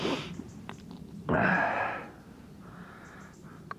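A person sniffing and breathing out hard: a short sniff at the start, a louder rush of breath about one and a half seconds in, a faint breath near three seconds, and a small click just before the end.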